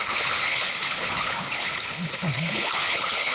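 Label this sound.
sea water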